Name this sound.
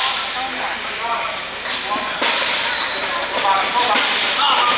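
whistle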